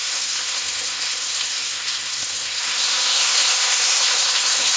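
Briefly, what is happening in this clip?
Chicken thighs sizzling in hot oil in a stainless steel frying pan.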